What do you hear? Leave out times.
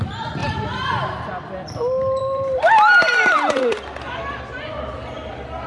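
A basketball being dribbled on a gym floor during a game, with shouting voices of players and spectators in the gymnasium.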